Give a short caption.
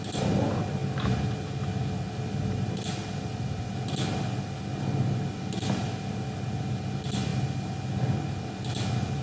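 Computer mouse clicking.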